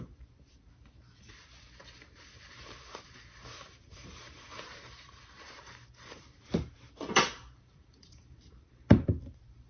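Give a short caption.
Hair products and small items handled at a vanity desk.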